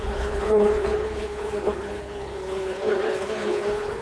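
Honeybees buzzing: a steady, even drone of many wings, with a brief louder swell about half a second in as one bee comes close.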